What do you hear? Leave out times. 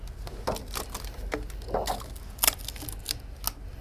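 About a dozen light, irregular clicks and knocks over a steady low hum in a small room.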